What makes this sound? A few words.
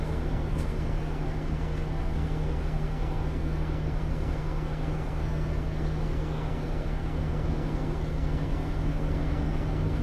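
vehicle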